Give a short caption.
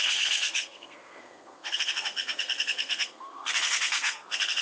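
Eurasian magpie chattering.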